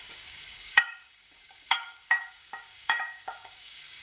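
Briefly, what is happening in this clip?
Cut green beans sizzling as they are tipped into a hot frying pan with a little margarine, with sharp knocks from the wooden spatulas and serving tray against the pan while the beans are pushed in and tossed.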